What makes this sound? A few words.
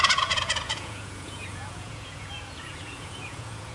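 wild turkey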